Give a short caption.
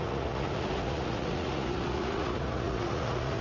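Crate sprint car's V8 engine heard from the cockpit, running hard around a dirt oval.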